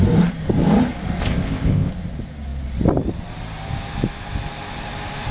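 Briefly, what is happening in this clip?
Maserati GranCabrio's power fabric soft top in motion.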